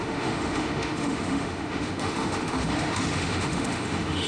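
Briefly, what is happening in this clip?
Stainless steel sliding gate rolling along its track with a steady low rumble.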